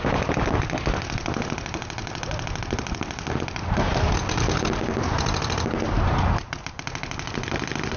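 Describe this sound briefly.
Paintball markers firing in rapid, continuous strings of pops during a game.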